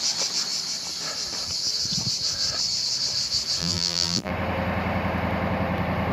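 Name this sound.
cicada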